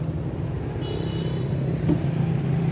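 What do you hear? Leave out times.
A motor vehicle's engine drones steadily and low as it passes, swelling in and fading out.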